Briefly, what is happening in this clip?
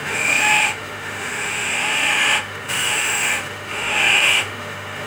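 Belt-driven wood lathe running with a steady hum while a hand-held chisel cuts a spinning teak chess piece.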